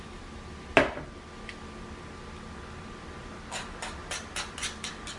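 Metal spoons working thick biscuit dough off onto a parchment-lined pan: one sharp clink about a second in, then a quick run of light clicks and taps near the end.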